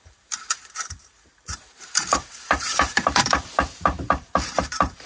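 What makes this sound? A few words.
mallet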